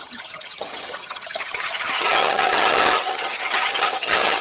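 Snail shells clattering against each other as hands stir and rinse them in a woven bamboo basket over a basin of water, with water splashing and draining. The rush of water is loudest around two and a half seconds in.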